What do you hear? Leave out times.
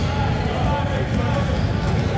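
A basketball being dribbled on a hardwood gym floor during a game.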